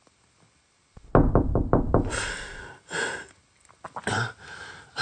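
A quick series of loud knocks on a door about a second in, then a man's shaky sniffs and breaths as he tries to stop crying.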